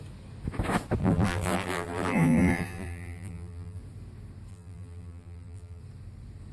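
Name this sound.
hum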